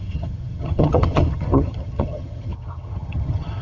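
A sharp click about a second in, then gusty wind buffeting the microphone as a low rumble, with a few more clicks and handling knocks.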